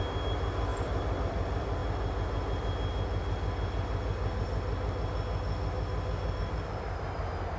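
Diesel locomotive running at low throttle as it rolls slowly past, a steady deep throbbing rumble. A faint thin high whine sits above it and fades near the end.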